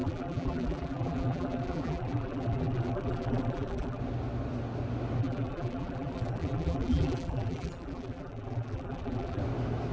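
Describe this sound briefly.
City bus driving at speed, heard from inside the front of the passenger cabin: a steady low engine and road rumble with a faint whine, and a few brief rattles.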